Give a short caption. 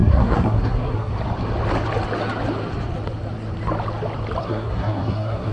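Beach ambience: waves washing ashore, with wind buffeting the microphone in gusts, over a steady low hum.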